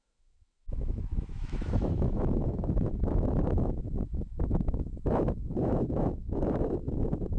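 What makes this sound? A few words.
wind noise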